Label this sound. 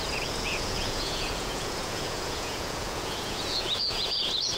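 birds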